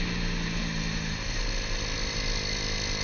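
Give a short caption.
Single-cylinder 125cc pit-bike engine in a Honda ATC70 mini three-wheeler running steadily at a cruise.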